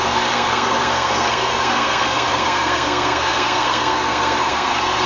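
Electric chum grinder running steadily under load, grinding fish into chum with a constant loud mechanical hum and whir.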